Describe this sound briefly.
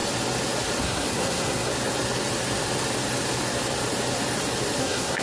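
Steady hiss of a pot of black-eyed peas simmering on an electric stove burner.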